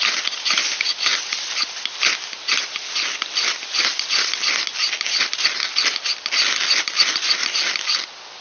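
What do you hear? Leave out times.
A knife scraping a ferrocerium fire steel in fast repeated strikes, throwing sparks onto dead pine needles that are slow to catch.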